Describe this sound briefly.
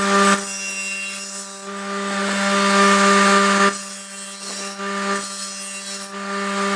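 Bench grinder running with a steady hum while a carbon-steel blade cut from a lawn mower blade is pressed to the wheel in repeated grinding passes.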